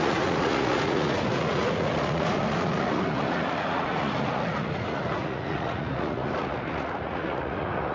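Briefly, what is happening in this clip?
Fighter jet flying past at speed.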